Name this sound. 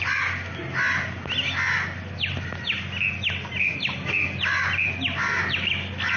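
bird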